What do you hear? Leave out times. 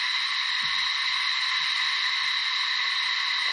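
Loud, steady steam hiss from the ESU LokSound 5 sound decoder of a Gauge 1 Bavarian D XII (class 73) model steam locomotive.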